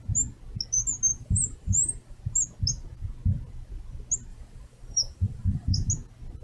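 Marker squeaking on the glass of a lightboard while an equation is written: many short, faint, high squeaks with soft taps of the tip against the glass.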